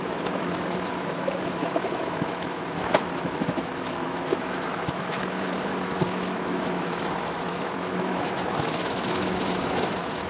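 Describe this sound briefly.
Mini paint roller rolling primer onto a boat floor: faint rustling over a steady low hum.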